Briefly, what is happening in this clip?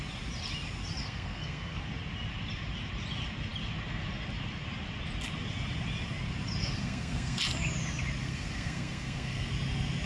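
Outdoor ambience: a steady low rumble of distant traffic.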